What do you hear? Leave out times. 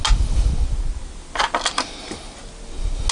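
Sharp metallic clicks and clinks of a folding knife being taken apart by hand: the blade, handle and small pivot-screw parts knocking together and being set down on a wooden board, as a handful of separate clicks.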